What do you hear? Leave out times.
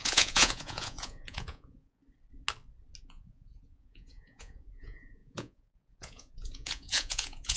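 Trading cards being handled: crisp, rapid clicking and rustling of cards flipped and shuffled through, in two bursts with a few single clicks between.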